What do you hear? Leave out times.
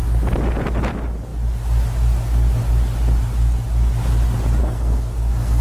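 Heavy, evenly pulsing low rumble and wind buffeting the microphone aboard a river sightseeing boat underway, over the rush of its churning wake.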